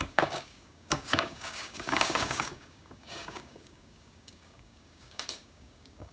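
Hands handling a field ration's contents on a wooden table: plastic wrappers rustle in several short bouts, the longest about two seconds in, with light knocks of tin cans being set down and picked up.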